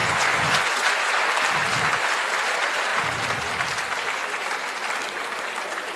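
Audience applause in a hall after a poem ends: many people clapping together, slowly fading away.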